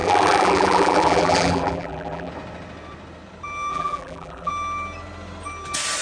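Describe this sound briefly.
CNG Peterbilt 520 front-loader garbage truck.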